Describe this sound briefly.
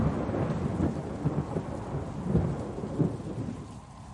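Thunder rumbling over rain.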